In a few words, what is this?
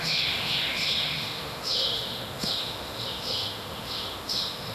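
bird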